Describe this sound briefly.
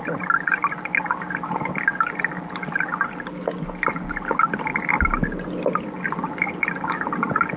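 Stream water heard underwater through a submerged GoPro: a dense, irregular patter of small clicks and pops from the water trickling over rock, over a faint steady hum, with a few brief low gurgles.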